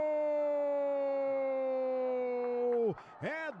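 A football commentator's drawn-out goal shout, "Gooool!", held as one long loud note that sinks slowly in pitch. It breaks off about three seconds in, and rapid excited speech follows.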